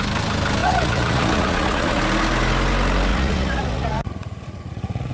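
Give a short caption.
A Toyota truck's engine running as the truck creeps past at close range, growing louder and deeper as it goes by.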